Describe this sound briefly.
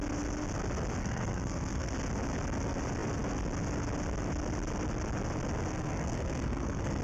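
Onboard sound of a Legend race car at racing speed: loud, steady wind and road noise on the camera microphone, with the engine note faint beneath it, slowly rising and falling as the revs change through the corners and straights.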